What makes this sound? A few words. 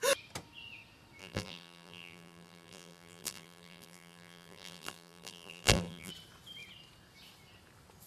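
laughter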